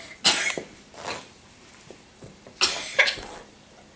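Italian greyhounds huffing in play as they wrestle: a few short, breathy bursts, the loudest about half a second in and again around three seconds in.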